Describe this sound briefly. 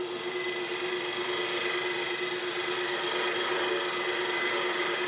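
Lathe turning soft white maple while a turning tool cuts it: a steady cutting hiss over the lathe's steady hum.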